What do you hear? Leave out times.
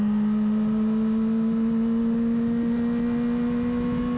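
Yamaha R6 inline-four engine heard from the saddle while riding.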